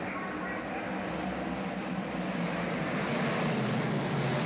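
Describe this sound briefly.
A field of DIRT Big Block Modified race cars with big-block V8 engines racing at speed, a dense, unbroken wall of engine noise.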